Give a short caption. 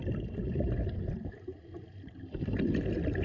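Scuba diver breathing through a regulator underwater.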